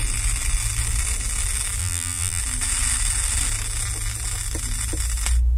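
A steady high hiss that starts abruptly and cuts off suddenly about five and a half seconds in, over a low hum.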